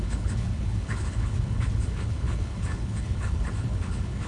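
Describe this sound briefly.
Medium nib of a Platinum 3776 fountain pen writing capital letters on paper: faint, short scratchy strokes in an irregular rhythm, one letter stroke after another.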